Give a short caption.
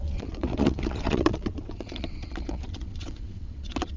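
Clicks and knocks of a fish grip and a small plastic cooler being handled as a caught fish is put into the cooler.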